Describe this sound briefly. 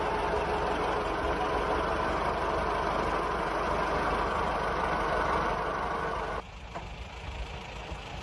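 1948 David Brown Cropmaster tractor's four-cylinder engine running on TVO, fading in and running steadily.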